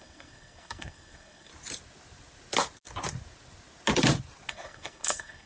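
A few scattered taps and clicks of cardstock pieces and craft supplies being handled on a work table. The loudest tap comes a little after three and a half seconds in.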